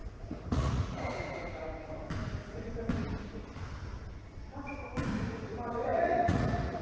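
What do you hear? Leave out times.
Basketball being dribbled and bounced on the court during a pickup game, with repeated thuds and the voices of players calling out, echoing in a large indoor gym.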